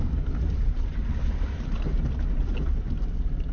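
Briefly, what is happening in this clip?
Ford Ranger ute driving along a dirt bush track, heard from inside the cab. A steady low engine and road rumble runs throughout, with small knocks and rattles from the rough surface.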